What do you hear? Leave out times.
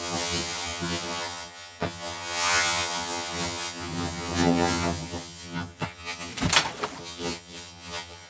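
Irregular rustling and shuffling with scattered sharp knocks as a person moves about and handles things in a small wooden shed.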